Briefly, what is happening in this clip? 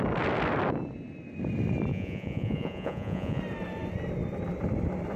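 Longboard wheels rolling on asphalt, a steady rumble, with wind buffeting the microphone.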